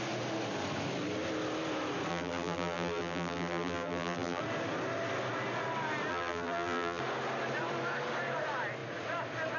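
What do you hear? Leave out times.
A field of dirt-track sport modified race car engines running and revving together, their pitch rising and falling as the cars circle the oval.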